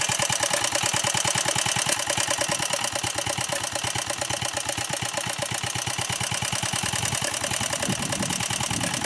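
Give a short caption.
A 1957 Staub PP3B walk-behind tractor's engine running steadily with rapid, even firing pulses.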